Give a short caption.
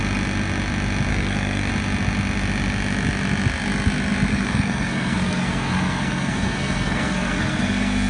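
Kubota mini excavator diesel engines running steadily, the engine note shifting slightly as the hydraulics are worked.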